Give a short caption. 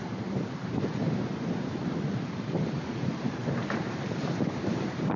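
Wind buffeting the microphone over a steady rush of water along the hull of a sailing carbon catamaran, with several short sharp splashes as waves slap the hull.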